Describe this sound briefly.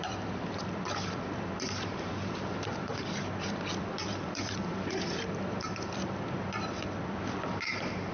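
Metal spoon stirring and tossing glass noodle salad with minced pork in a stainless steel bowl: irregular clinks and scrapes of spoon on bowl, over a steady low hum.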